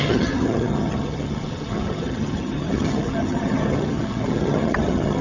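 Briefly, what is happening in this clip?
Outdoor marsh ambience.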